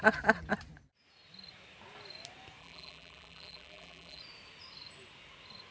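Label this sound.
insect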